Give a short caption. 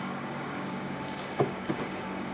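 Kitchen knife cutting through a baked pastry crust and knocking on a plastic cutting board: a few short knocks and scrapes.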